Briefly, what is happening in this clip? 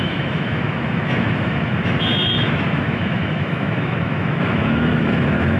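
Steady road traffic noise from vehicles passing on the road.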